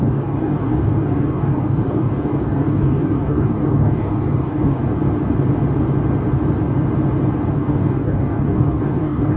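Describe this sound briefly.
Boeing 757-300 jet engine and airflow heard from a cabin seat over the wing during the climb: a steady, even drone with a low hum underneath.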